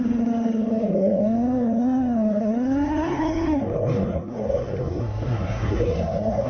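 Brushless motors and propellers of an Armattan Rooster FPV freestyle quad (Cobra CP2207 2450KV motors) whining, the pitch swinging up and down with the throttle. About three and a half seconds in, the whine climbs, then drops sharply as the throttle is cut, and a rush of wind and prop wash follows for a couple of seconds before the whine picks up again.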